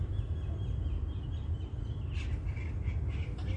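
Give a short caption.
Steady low rumble of road and engine noise from a moving car.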